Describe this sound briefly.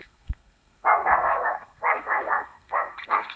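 A dog barking repeatedly in short runs of sharp barks, with brief pauses between the runs.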